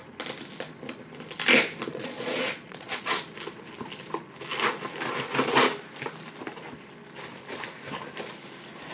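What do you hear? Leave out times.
A heavily taped cardboard parcel being torn open by hand: ripping of packing tape and crackling, crinkling paper and cardboard in irregular bursts.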